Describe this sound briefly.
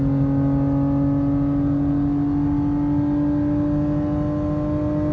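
Dodge Charger's engine accelerating onto a highway in sport mode.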